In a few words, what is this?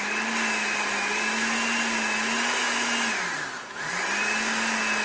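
blender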